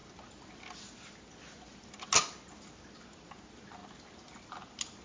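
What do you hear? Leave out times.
Scattered, irregular sharp clicks and clacks of a Dual 1019 record changer being handled: its spindle swapped for a 45 rpm adapter spindle and 45 rpm singles loaded onto it.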